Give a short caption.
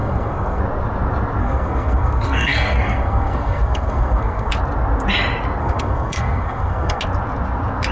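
Small clicks and rubbing as a rubber spark plug boot on an HT lead is pushed and worked down onto a spark plug, over a steady low rumble.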